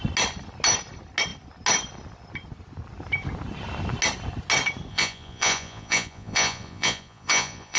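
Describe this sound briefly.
Hand hammer tapping steadily on the tool-holder barrel of a 5 kg demolition hammer, driving the part into its gear housing.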